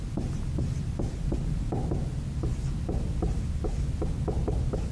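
Dry-erase marker writing numbers on a whiteboard: an irregular run of short, quick strokes and taps, a few each second, over a low steady room hum.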